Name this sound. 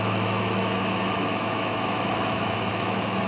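irradiator mechanism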